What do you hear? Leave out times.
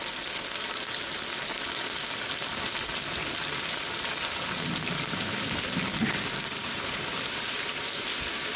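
Spring rolls deep-frying in hot oil, a steady sizzle full of fine crackles.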